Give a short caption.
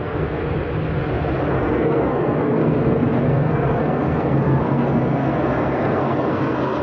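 Twin turboprop engines of a Loganair ATR airliner on its take-off roll.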